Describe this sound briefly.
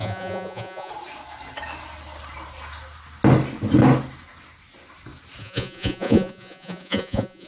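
Plastic seasoning sachets from instant noodles crinkled and torn as their contents are squeezed and shaken over a ceramic bowl.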